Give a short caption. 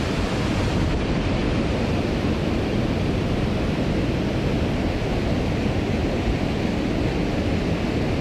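Steady, loud rush of a mountain stream running high, water pouring over rocks.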